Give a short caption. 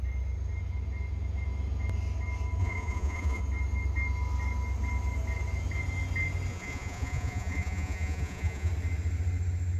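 A VIA Rail diesel passenger train pulls out and passes close by with a heavy rumble.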